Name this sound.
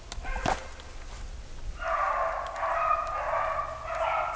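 beagle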